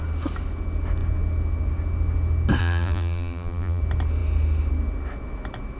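Computer mouse clicks: a handful of separate clicks spread over several seconds, the loudest about two and a half seconds in, over a low steady hum that dies away about four and a half seconds in.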